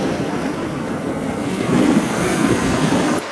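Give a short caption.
Waves of a rough Black Sea washing against the pier and shore, with wind buffeting the microphone.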